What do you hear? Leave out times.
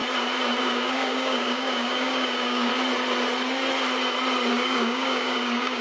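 A few short knocks.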